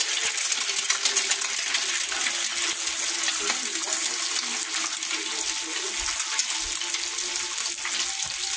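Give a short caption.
Eggs sizzling in hot bacon grease in a cast iron skillet, a steady hiss with a few faint clicks.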